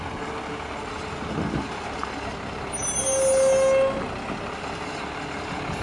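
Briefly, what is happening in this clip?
1995 Ford school bus engine running steadily as the bus is driven slowly around and pulled up.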